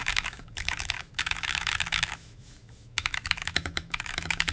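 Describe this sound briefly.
Feker IK75 75% mechanical keyboard being typed on quickly with both hands: a dense run of key clacks in bursts, broken by short pauses.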